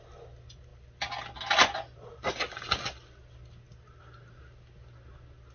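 A pink foil mailer bag crinkling as it is handled and opened, in two short bursts, about a second in and again about two and a half seconds in.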